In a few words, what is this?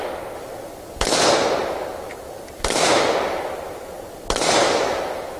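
handgun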